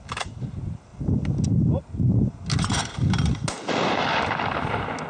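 A shotgun fires about three and a half seconds in, a sharp, loud report that rolls away in a long fading echo across the open field. Before it there is a sharp click under half a second in and low gusty rumble of wind on the microphone.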